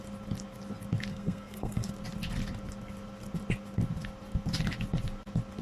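Spatula mashing and smoothing soft cream cheese in a glass bowl: faint, irregular squishing with light taps of the spatula against the glass.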